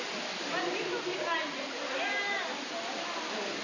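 Steady rush of water from a stream and small waterfalls in a rock canyon.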